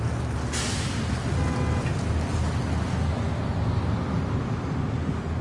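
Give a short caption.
Steady low rumble of city street traffic.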